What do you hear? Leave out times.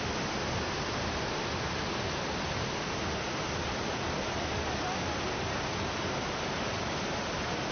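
Water pouring down a tiered artificial rock waterfall into a pool, a steady rushing noise.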